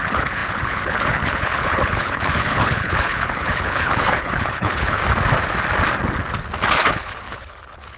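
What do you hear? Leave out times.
Steady road and wind noise of a moving car heard from inside.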